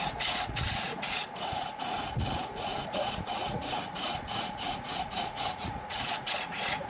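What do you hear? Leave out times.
Turning gouge cutting into a spinning wooden log on a wood lathe: a steady scraping rasp of the cut over an even hum.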